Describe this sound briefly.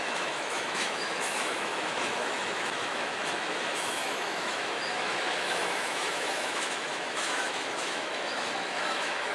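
Freight train cars rolling past, coil steel cars and tank cars: a steady rumble and rattle of wheels on rail, with brief high-pitched wheel squeals now and then.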